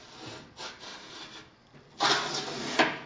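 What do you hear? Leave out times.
Rusty steel vent damper on a barrel smoker's end cap being turned back and forth, scraping on the rusted lid in repeated strokes.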